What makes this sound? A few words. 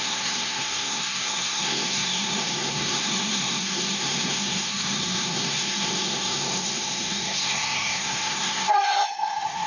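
steam train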